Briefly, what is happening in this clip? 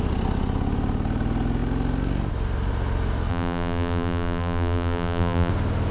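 Harley-Davidson Road King Special's Milwaukee-Eight V-twin engine running on the move.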